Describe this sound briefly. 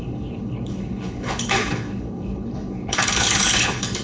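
A hand tool working the oil drain plug back into a Mercury four-stroke outboard: a few light metal clicks.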